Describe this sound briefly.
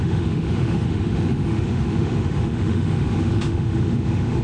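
Case excavator's diesel engine running steadily, heard from inside the cab, with a faint steady whine over the low rumble as the boom lowers a heavy boulder into a trailer.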